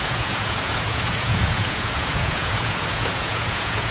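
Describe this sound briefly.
Heavy rain pouring steadily onto floodwater and a thatched roof, with a low rumble underneath that swells a little now and then.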